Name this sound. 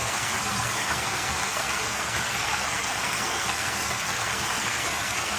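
water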